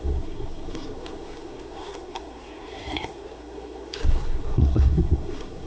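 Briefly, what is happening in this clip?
A person drinking from a glass and handling things at a table: a few dull low thumps.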